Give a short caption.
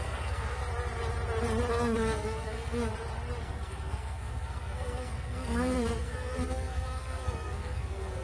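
Honeybees buzzing in an open hive.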